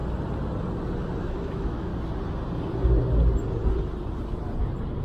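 Steady rumble of city street traffic on a wet road, with a louder low rumble for about a second, three seconds in.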